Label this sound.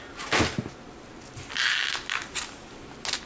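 card pack wrapper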